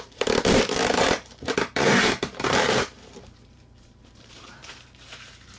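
Yellow packing tape being peeled and ripped off plastic air-column packaging, in several loud pulls over the first three seconds, then fainter handling noise.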